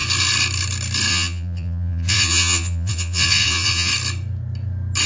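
The end of a threaded steel bolt being ground on the wheel of a 1930s Leland Electric bench grinder to chamfer it: three grinding passes, each about one to two seconds long, over the steady hum of the grinder's repulsion-induction motor.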